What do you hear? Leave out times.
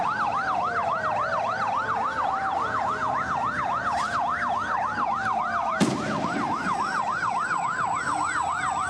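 Several escort vehicles' sirens sounding together, one in a rapid up-and-down yelp with slower falling wails over it. A few sharp loud bangs cut through.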